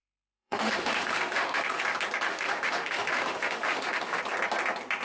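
Audience applauding, many hands clapping at once; it starts abruptly just under a second in and tapers off near the end.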